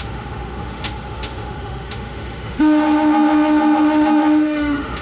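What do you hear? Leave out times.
Diesel-electric locomotive of the CC 201 class (GE U18C) idling with a steady low rumble and occasional sharp ticks.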